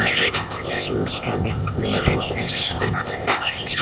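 Several caged Japanese quail calling: many short, high chirps and soft clucks overlapping in quick succession.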